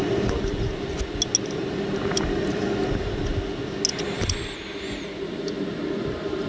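Ring spanner on the nut of a new timing-belt tensioner on a VW 2.0 TDI engine, being done up snug and backed off: a few light metallic clicks and taps over a steady low hum.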